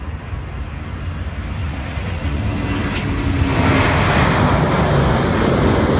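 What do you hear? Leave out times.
McDonnell Douglas MD-10 three-engined freighter's turbofans at takeoff power as it rolls and climbs out.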